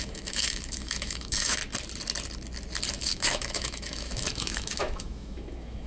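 A foil trading-card pack wrapper being torn open and crinkled by hand, in several short, faint rustling bursts.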